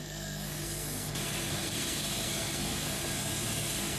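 Gravity-feed airbrush hissing as it sprays a fine line of paint. The hiss builds over the first second or so, then holds steady, over a steady low hum.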